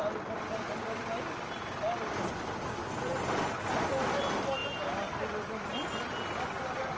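Ashok Leyland Stag minibus running in city traffic, heard from inside the cabin: steady, loud engine and road noise, with voices talking underneath.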